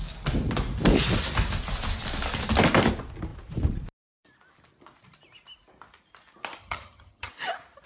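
Rapid thumping footfalls of cats running flat out across a hard floor and up stairs, loud and dense with a quick run of thuds. About four seconds in it cuts off abruptly, leaving a much quieter stretch of faint clicks and short soft sounds.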